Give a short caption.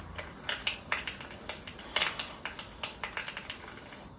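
Chopsticks clicking and tapping against a metal pot and a small bowl while eating, a string of irregular light clicks.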